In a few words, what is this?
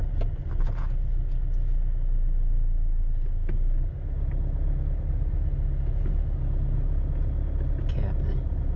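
car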